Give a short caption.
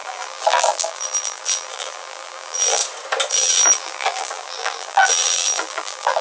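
Small metal clicks and clinks as a sheet-metal cover plate and its screws are handled and fitted.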